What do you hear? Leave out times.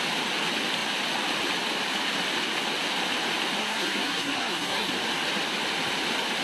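Shallow stream water rushing and splashing over rocks: a steady, even rush of white water.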